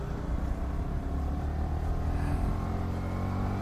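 An engine running steadily at low revs, a low even rumble.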